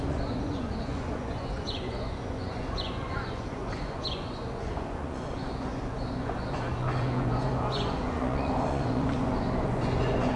Berlin: Vermessungspunkt Friedel- / Pflügerstraße - Klangvermessung Kreuzkölln ::: 26.05.2011 ::: 19:11
Berlin, Germany, May 2011